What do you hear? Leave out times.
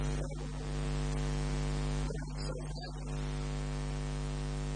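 Loud, steady electrical mains hum and hiss, with a man's voice faint beneath it.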